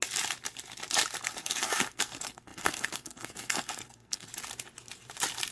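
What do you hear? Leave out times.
Foil wrapper of a Mosaic basketball trading-card pack crinkling and tearing as it is pulled open by hand: a dense run of irregular crackles.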